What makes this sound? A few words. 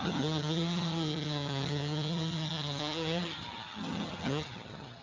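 motorcycle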